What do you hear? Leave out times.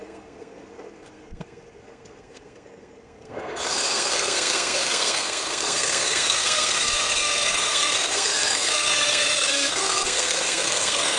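A pink mounted grinding stone grinding steel on a lathe, throwing sparks.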